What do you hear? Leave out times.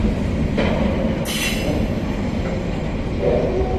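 Container freight train rolling past on flat wagons: a steady rumble of steel wheels on rail, with wheel squeal coming and going. One sharp clank comes late on.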